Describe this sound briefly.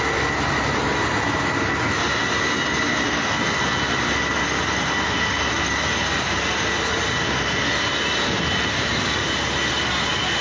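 Fire trucks' engines running their water pumps to feed the hose lines: a loud, steady mechanical drone with a thin high whine held over it.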